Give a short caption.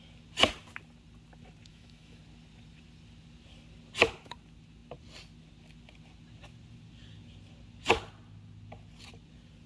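Council Tool Boy's axe, Dayton pattern with a 2.25 lb head on a 28-inch handle, chopping into a box elder log.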